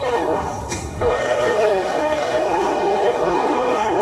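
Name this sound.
locomotive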